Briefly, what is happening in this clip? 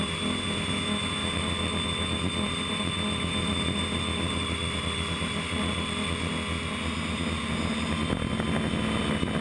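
FPV model aircraft's motor and propeller running steadily, heard through the aircraft's onboard camera, with a constant high whine over a steady rushing hum.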